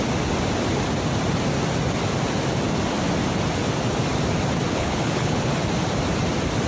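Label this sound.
stream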